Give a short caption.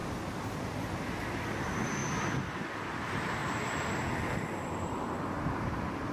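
Road traffic noise with wind.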